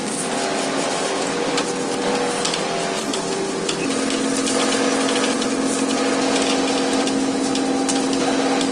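Rag rubbing finish onto smooth mahogany by hand, a run of small scratchy ticks and soft squeaks, over a faint steady hum of held tones.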